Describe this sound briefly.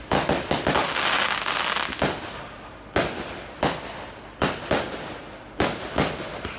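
Fireworks display.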